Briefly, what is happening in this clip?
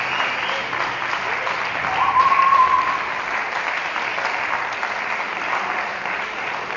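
Concert-hall audience applauding steadily.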